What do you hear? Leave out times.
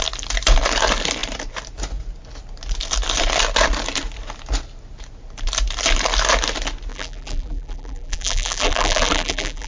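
Foil trading-card pack wrappers being torn open and crinkled, one after another.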